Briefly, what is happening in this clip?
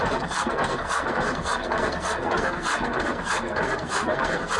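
1925 Hein 18 hp single-cylinder marine hot bulb engine running slowly.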